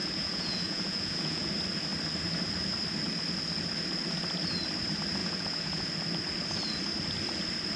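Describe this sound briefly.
Insects trilling in one steady, unbroken high tone.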